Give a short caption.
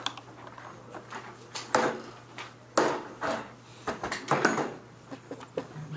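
Irregular knocks, clatter and rustling of people settling into seats and handling papers.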